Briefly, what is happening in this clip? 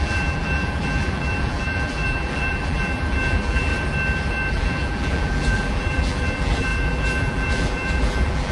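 Intermodal freight train of trailers on flatcars rolling past: a steady rumble of wheels on the rails.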